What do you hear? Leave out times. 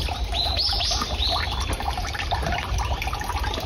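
Small birds chirping in woodland.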